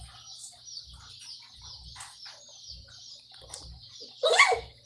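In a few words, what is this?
puppy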